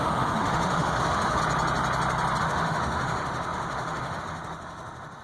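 Truck's diesel engine idling steadily, fading out over the last couple of seconds.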